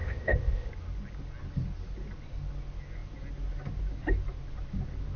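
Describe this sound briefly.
Small fishing boat at sea.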